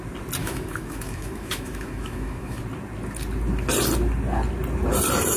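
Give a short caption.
Close-up eating sounds: small wet mouth clicks of chewing.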